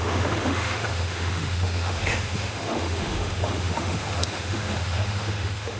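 Creek water running in a steady wash, with a constant low rumble beneath it.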